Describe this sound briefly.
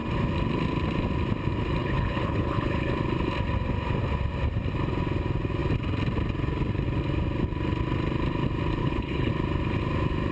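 Kawasaki KLR dual-sport motorcycle's single-cylinder four-stroke engine running steadily at cruising speed, heard close up from a camera mounted on the bike, with wind noise and the rumble of tyres on a gravel road.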